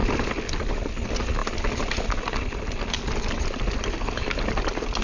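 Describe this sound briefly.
Mountain bike descending a rough downhill trail, heard from a camera on the bike or rider: a steady rush of wind buffeting the microphone, with the tyres on dirt and the bike's chain and frame rattling over bumps.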